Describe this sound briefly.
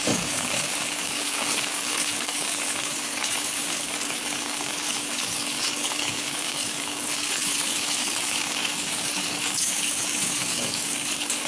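Pieces of steamed wheat-flour and chana dal phare sizzling in hot mustard oil with cumin seeds in a kadhai. The steady frying hiss swells several times as more pieces are dropped into the oil.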